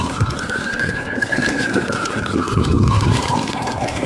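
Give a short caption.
An emergency vehicle's siren wailing: each cycle rises quickly.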